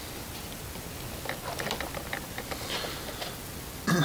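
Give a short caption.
Handling noise from a toy lightsaber's cardboard-and-plastic box.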